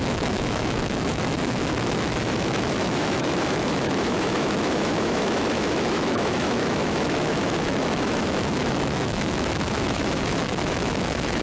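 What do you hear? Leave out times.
De Havilland Tiger Moth biplane in flight through aerobatic manoeuvres: its four-cylinder inline engine running under a loud, steady rush of wind over the microphone.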